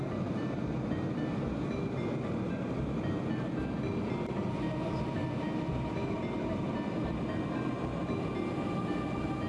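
Steady drone of an aircraft's engines and airflow heard inside the cabin, an even rumble with hiss that does not change.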